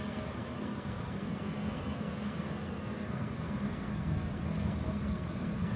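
Rail-yard diesel engine idling steadily, a low even hum.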